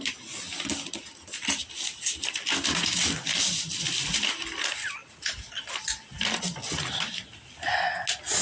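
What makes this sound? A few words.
paper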